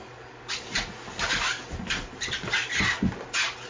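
Scuffling of a grappling struggle as a man is taken down to the floor: irregular shuffles and rustles with several dull thumps, mixed with heavy breaths.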